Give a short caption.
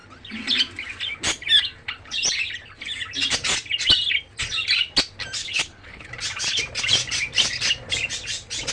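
Budgerigars chattering.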